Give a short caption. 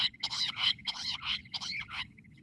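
Jungle bush quail calling in three bouts of rapid, repeated harsh notes.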